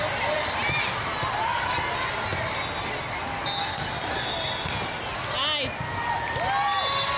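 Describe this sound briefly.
Indoor volleyball rally in a large hall of courts: a steady babble of voices and shouts, broken by sharp hits of the volleyball.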